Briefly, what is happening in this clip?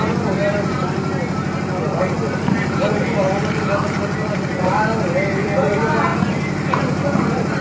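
Voices of players and spectators calling and talking around a volleyball court, over a steady low hum.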